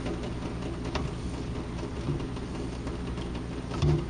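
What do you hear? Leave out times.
Light knocks and taps from handling the plastic watertight cylinder of an RC submarine over a sink.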